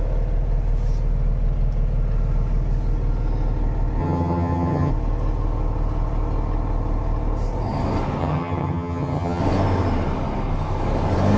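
Renault D 380 truck's diesel engine heard from inside the cab, idling steadily in neutral, then revved about seven and a half seconds in, rising and falling twice.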